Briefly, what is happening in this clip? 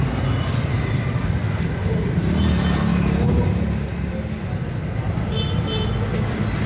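Street traffic noise: a steady low rumble of passing vehicles.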